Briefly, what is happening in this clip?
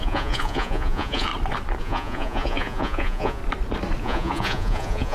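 Close-miked chewing and biting of whole marinated shrimp, a dense run of quick, irregular wet clicks and crunches.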